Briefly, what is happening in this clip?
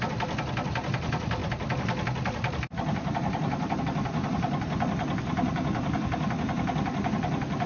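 A boat's engine running steadily with a rapid, even mechanical beat.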